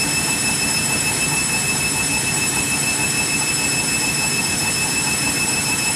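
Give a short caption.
Front-loading washing machine in its final spin, the drum turning at a steady speed with a low, even motor hum and a thin, steady high whine over it.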